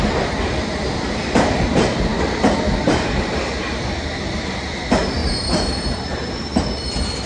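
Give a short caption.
London Underground S Stock train running into a station platform and slowing to a stop, its wheels clacking regularly over rail joints.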